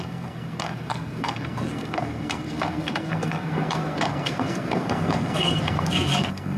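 A coalman's cart horse's hooves clip-clopping along the street at a walking pace, about three hoof strikes a second.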